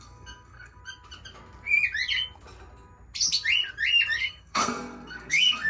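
Lutino peach-faced lovebird calling in short, sharp chirps that sweep quickly in pitch. The chirps come in two bursts, about one and a half and three and a half seconds in, followed by a harsh, noisy squawk about four and a half seconds in.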